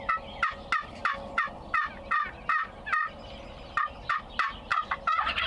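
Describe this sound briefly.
Merriam's wild turkeys calling.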